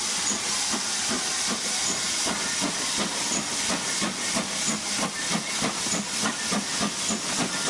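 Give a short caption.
Steam locomotive.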